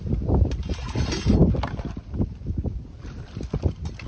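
Creek water sloshing and splashing in uneven surges as gloved hands work a trap in the shallow water, with a few short knocks of metal and sticks and wind rumbling on the microphone.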